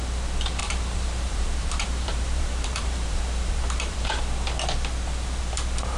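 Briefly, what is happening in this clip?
Scattered sharp clicks of a computer mouse and keyboard, several in close pairs, as mesh edges are Ctrl-clicked off one at a time in 3D modelling software. A low steady hum runs underneath.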